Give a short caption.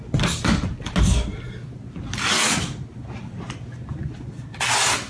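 Boxing gloves thudding against a wall in a rapid, irregular series of punches and kicks.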